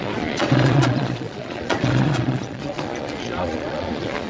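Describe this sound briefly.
Indistinct voices of people talking in the background, with a few sharp clicks scattered through.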